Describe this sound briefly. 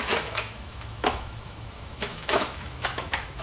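Irregular bursts of crackling and clicking from hands working a brass air-hose fitting and a roll of Teflon tape, the tape being pulled off and wrapped around the fitting's pipe thread.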